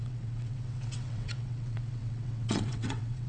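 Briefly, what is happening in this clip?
Small clicks and taps of plastic and carbon-fibre robot parts being handled and fitted together, over a steady low hum.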